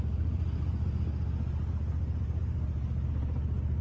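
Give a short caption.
Duck boat's engine running steadily under way, a constant low drone.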